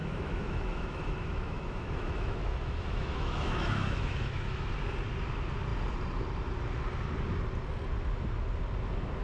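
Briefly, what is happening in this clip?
City street traffic heard from a moving motorcycle: a steady low engine and road rumble.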